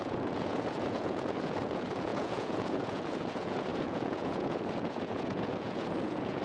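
Steady rush of wind on the microphone aboard a moving boat, easing slightly near the end.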